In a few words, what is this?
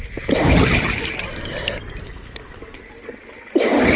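underwater bubbles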